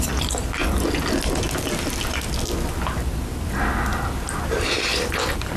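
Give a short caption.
Close-miked chewing and mouth sounds of someone eating a meal.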